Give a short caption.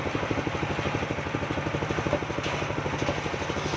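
Engine-driven circular saw on a mobile sawing rig running steadily while ripping waru planks lengthwise, the cutting hiss rising and falling as each plank is fed through and drawn back. Occasional knocks of boards being handled on the saw table.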